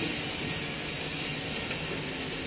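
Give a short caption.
Wood door CNC milling line running.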